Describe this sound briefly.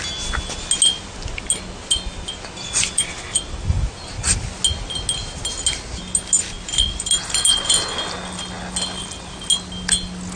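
Metal wind chimes ringing in light, irregular strikes.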